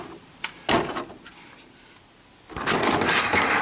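Clear plastic clamshell packaging being handled as a large toy robot figure is lifted out of it: a sharp knock about a second in, then crackling and rustling plastic from a little past halfway to the end.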